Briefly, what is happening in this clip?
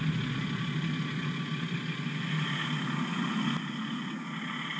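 OO gauge model diesel locomotive D5100, a Class 24, running past hauling a train of tank wagons: a steady motor and engine drone over the rumble of wheels on the track.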